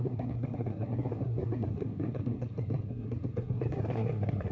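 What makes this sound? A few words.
motorcycle engine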